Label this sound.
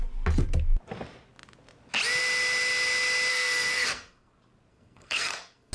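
power tool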